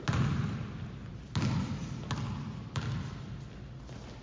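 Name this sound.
basketball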